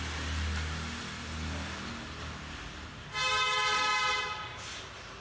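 A vehicle horn sounds once, a steady honk of just over a second, a little past halfway through. Before it there is a low rumble.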